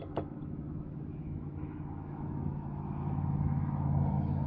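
A motor engine runs with a steady low hum, growing louder as it approaches. Two small clicks sound right at the start.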